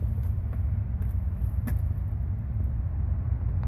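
Chevrolet 350 small-block V8 idling with a steady low rumble.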